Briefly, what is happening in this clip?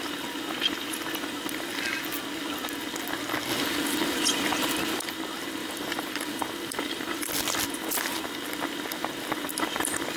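Cloth-covered fingertip rubbing polishing paste over an aluminium-bronze Australian one-dollar coin: soft squishy rubbing with scattered sharp clicks, over a faint steady hum.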